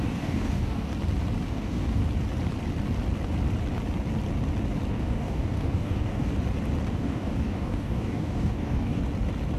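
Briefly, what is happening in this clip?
Water pouring through a dam's open spillway gates: a loud, steady rush with a heavy low rumble.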